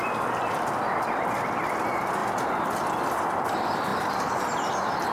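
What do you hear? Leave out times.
Steady, even rushing outdoor noise by open water.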